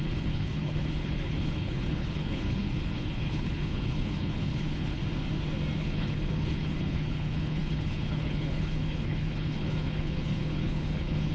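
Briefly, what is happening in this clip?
Steady cabin noise inside a Boeing 777-200LR descending on approach: a deep, even drone from its GE90 turbofans and the airflow, with a few faint steady whines above it.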